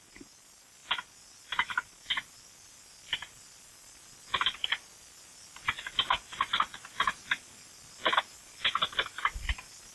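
Computer keyboard keys being typed in short, irregular bursts of clicks, as shell commands are entered at a terminal.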